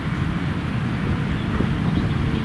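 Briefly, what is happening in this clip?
A golf club striking a golf ball in a full approach swing.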